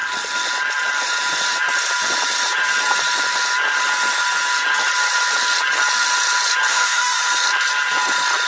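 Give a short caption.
Wood lathe turning a large wooden blank while a steel turning tool cuts its spinning surface: a steady scraping cutting noise over a constant whine from the machine.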